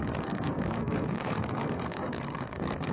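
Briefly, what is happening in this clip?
Wind rushing over the microphone of a moving bicycle, mixed with road noise, broken by several short sharp knocks.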